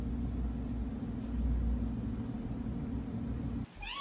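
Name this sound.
cat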